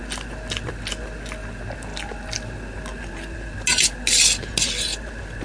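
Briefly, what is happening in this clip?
A steel fork scraping and clicking against a stainless steel plate as noodles are gathered, with chewing of a mouthful of noodles.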